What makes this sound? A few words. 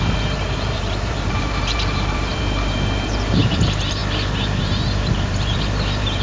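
songbirds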